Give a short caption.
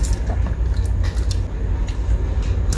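Irregular light taps, clicks and paper handling from hands working on a journal page with stationery, over a steady low hum.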